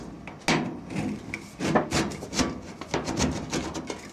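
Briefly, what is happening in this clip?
A sheet-metal C-cleat being slid and worked onto the seam of a sheet-metal return-air duct: irregular metallic knocks, clatters and scraping as it is pushed and tapped along the flanges.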